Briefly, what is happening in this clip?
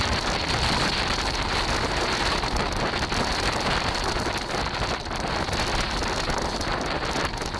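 Kite buggy rolling over a shingle beach: a continuous loud rush of wheels on pebbles and wind on the microphone, with a steady high whine throughout.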